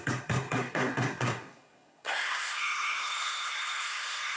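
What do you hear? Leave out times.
Small clicks, ticks and scrapes of a flathead screwdriver prying broken plastic remnants out of the plastic socket ends of headlight adjuster rods.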